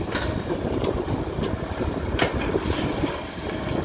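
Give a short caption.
Kobelco long-reach excavator's diesel engine running steadily under load, with irregular sharp metallic clanks and knocks from the working machine.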